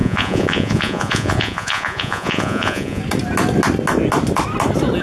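Scattered hand-clapping from a small group of spectators, several claps a second and uneven, with voices calling out underneath.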